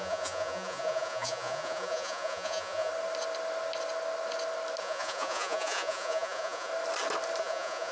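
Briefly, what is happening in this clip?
Kitchen knife cutting cherry tomatoes on a wooden cutting board.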